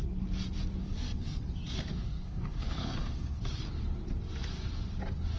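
A stiff plastic chain brush scrubbing a motorcycle's drive chain (Suzuki GSX-R600) in short, repeated scratchy strokes, over a steady low rumble of background noise.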